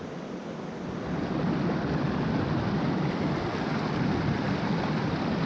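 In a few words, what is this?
stream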